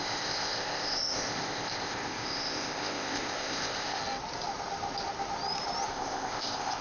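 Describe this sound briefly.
Forest ambience.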